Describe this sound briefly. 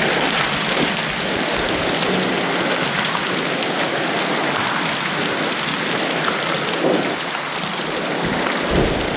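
Heavy rain falling on the shed's corrugated roof and pouring off its edge in streams: a steady, dense hiss with a few sharper knocks.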